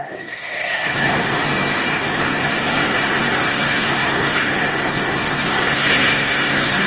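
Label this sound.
wire wheel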